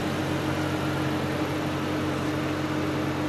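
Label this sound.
car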